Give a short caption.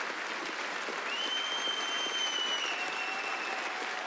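A concert audience applauding steadily.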